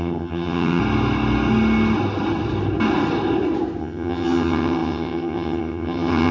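A 1:10-scale RC dump truck running as its transmitter sticks are worked: a steady mechanical drone whose pitch steps up and down every second or so.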